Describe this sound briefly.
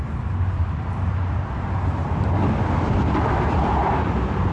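Outdoor traffic noise.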